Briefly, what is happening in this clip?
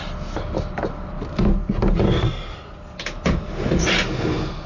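Irregular knocks, clicks and short scrapes of a screw and fastening tool being worked against a bilge pump float switch mount in a cramped fibreglass boat bilge, the screw being fought back into place.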